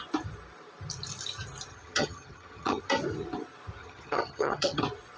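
Wooden spatula stirring a watery tomato-onion masala in a stainless steel pot: wet sloshing, with several short sharp knocks and scrapes of the spatula against the pot, scattered through and loudest about four seconds in.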